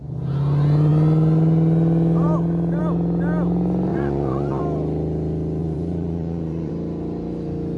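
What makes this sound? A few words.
car engine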